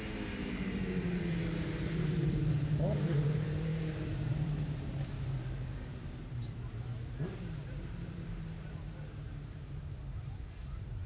Scarborough District, UK - Motorcycle Road Racing 2016 ... Gold Cup ...
Sidecar practice ... Mere Hairpin ... Oliver's Mount ... Scarborough ... open lavalier mics clipped to baseball cap ...